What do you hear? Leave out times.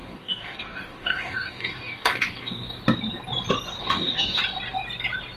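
Paper-straw production machinery running: a low steady hum under many quick scattered squeaks and clicks.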